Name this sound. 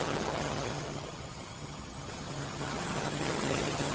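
ocean waves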